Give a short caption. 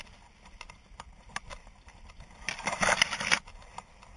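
Dry grass brushing and scraping against a camera mounted on a running dog's back, heard close up: loud bursts of rustling.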